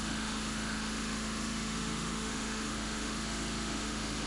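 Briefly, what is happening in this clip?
Wood-Mizer LT35 portable band sawmill running, its engine steady under load while the band blade saws through a shagbark hickory log.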